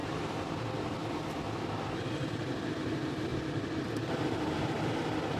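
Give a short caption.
Conveyor pizza oven running, a steady mechanical hum from its fans and moving wire-mesh belt.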